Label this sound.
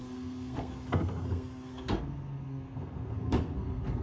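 garbage truck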